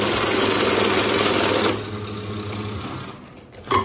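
Electric banknote counting machine running fast as it riffles a stack of notes through. It drops off about two seconds in and has stopped by about three seconds. A brief thump comes near the end as the counted stack is lifted out.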